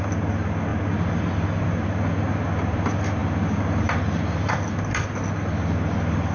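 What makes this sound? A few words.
screwdriver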